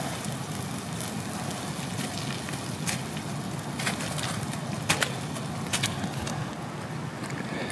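Wood campfire crackling steadily, with a handful of sharp pops.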